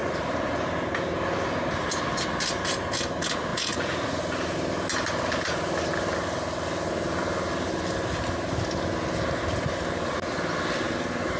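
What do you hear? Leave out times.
Scattered metallic clicks and ticks as bicycle parts are handled and fitted at the rear wheel hub, over a steady mechanical hum like an engine running.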